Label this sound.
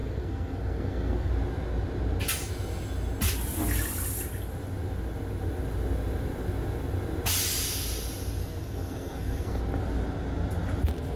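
toilet flush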